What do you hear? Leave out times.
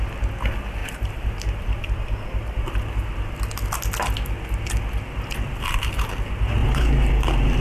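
Close eating sounds: biting and chewing crispy pata (deep-fried pork knuckle) and garlic.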